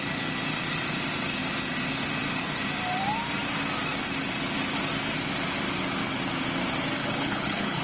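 Gasoline engine of a Norwood Frontier OS-27 manual bandsaw mill running steadily under load while its band blade cuts lengthwise through a log.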